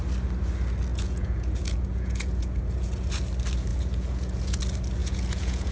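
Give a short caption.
Dry Indian almond (ketapang) leaves crackling and crunching as they are picked up by hand from the leaf litter and held in a handful, in many short irregular crackles. A steady low rumble runs underneath.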